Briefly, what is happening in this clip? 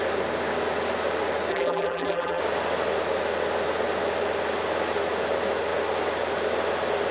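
Cabin noise of a light propeller aircraft in cruise: a steady engine and propeller drone heard from inside the cabin.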